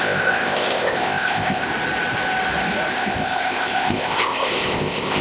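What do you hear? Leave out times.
Mumbai suburban electric train running on the rails, heard from inside the open-mesh luggage compartment: a steady rumble and rattle of wheels and carriage with a high whine that rises slightly in pitch.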